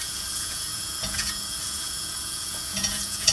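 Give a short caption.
Cumin seeds, cardamom pods and a bay leaf frying gently in oil in an enamelled cast-iron pot: a faint steady sizzle. Scattered light clicks and taps come as a silicone spatula stirs the spices, mostly in the first two-thirds.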